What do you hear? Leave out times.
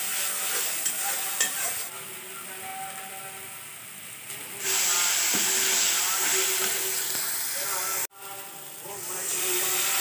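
Metal spoon stirring and scraping masala as it fries and sizzles in a steel pan over a wood fire.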